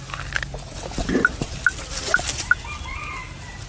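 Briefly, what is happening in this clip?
A resting buffalo chewing its cud, soft and irregular.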